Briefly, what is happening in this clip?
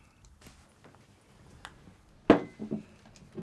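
Small handling noises.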